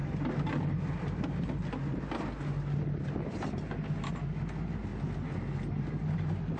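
A boat's engine running with a steady low hum, and scattered knocks and rattles from a landed lingcod being handled in a landing net on the deck.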